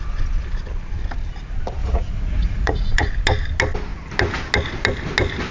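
Steel claw hammer tapping a hardwood beam to knock a mitred dovetail corner joint together. The sharp, even blows begin about three seconds in and come about three a second, each with a faint high ring.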